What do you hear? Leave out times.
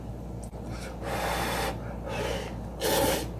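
A person slurping cup noodles, sucking up noodles and broth from the paper cup in a dozen or so short, irregular slurps, with sniffs from a runny nose mixed in.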